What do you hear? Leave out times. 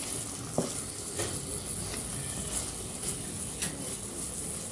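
Sausages frying in oil and chili flakes in a nonstick pan with a steady high sizzle, while a wooden spatula stirs and turns them, scraping the pan several times.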